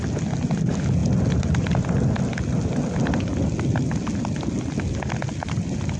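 Light rain falling: scattered drops ticking close by at irregular intervals over a steady low hiss.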